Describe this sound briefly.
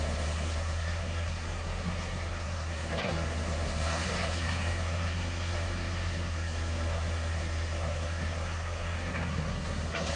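Wheeled excavator's diesel engine running steadily while its bucket knocks down brick walls, with several crashes and clatters of falling masonry and rubble.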